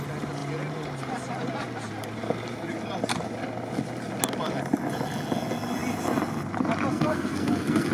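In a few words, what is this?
SUV engine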